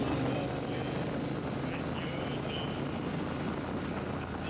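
Triumph Bonneville T120's 1200 cc parallel-twin engine running steadily on the move, with a man's voice faintly singing over it.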